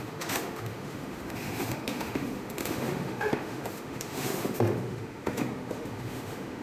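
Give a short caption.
Plastic shrink-wrap being peeled off and crumpled and a cardboard box handled: irregular crinkling and rustling with several knocks.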